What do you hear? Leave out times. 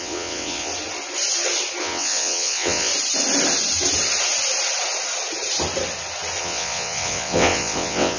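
Irregular rubbing and scraping as raw meat is worked by hand in a basin of marinade, with a few knocks.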